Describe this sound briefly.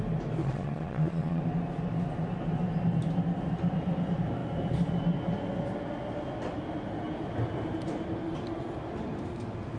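Siemens electric multiple unit heard from inside the carriage while running between stations: a steady rumble of wheels on rail with clickety-clack.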